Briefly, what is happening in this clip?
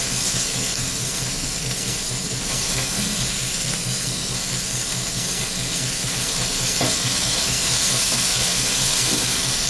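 Sprouted moong beans and chickpeas sizzling in hot oil with fried onions in a nonstick frying pan, stirred with a wooden spatula that clicks against the pan now and then.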